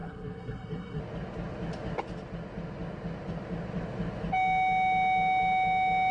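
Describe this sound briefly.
Norfolk Southern EMD diesel locomotives idling with a steady low pulsing rumble.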